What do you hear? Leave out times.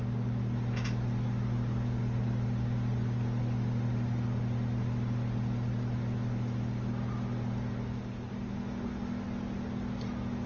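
Steady low hum over an even hiss, with a few faint clicks scattered through.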